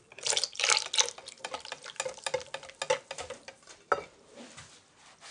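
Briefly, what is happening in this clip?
Wire whisk beating crepe batter in a glass bowl, with wet batter sloshing and quick clicks of the wires against the glass. It comes in several bouts with short quiet pauses between.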